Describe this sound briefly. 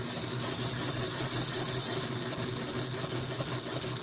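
Dayton power hacksaw running, its blade stroking back and forth through metal round stock, cut dry without cutting oil. A steady, unbroken machine sound.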